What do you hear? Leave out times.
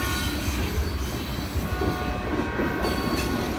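Freight train's tank cars rolling past with a steady rumble and wheels clacking over rail joints.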